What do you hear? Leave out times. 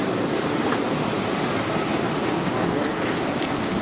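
Steady din of a busy indoor food hall: many voices blending into a constant hum, with no single sound standing out.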